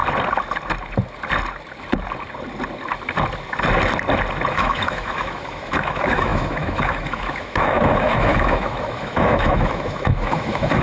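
Whitewater rushing and splashing around a kayak running a rapid, heard from a camera on the bow deck, with paddle strokes and water slapping against the camera in many sharp splashes. The rush surges louder and softer as the boat drops through the waves.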